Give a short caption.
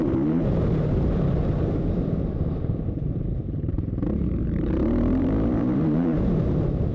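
450cc four-stroke motocross bike engine heard close up from on board, revving up and down continuously as the rider works the throttle and gears.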